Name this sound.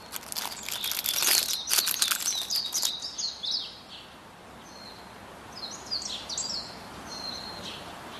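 birds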